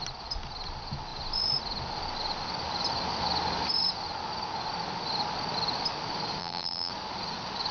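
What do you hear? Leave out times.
Evening insect chorus of crickets, trilling steadily.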